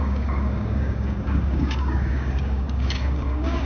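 Busy eatery background: a steady low rumble of road traffic under faint voices, with a couple of sharp clicks partway through.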